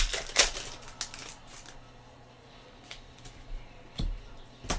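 Trading cards being handled and placed on a pile on a table: a quick run of crisp card snaps and slides in the first second or so, then softer card rustles, with a couple more snaps near the end.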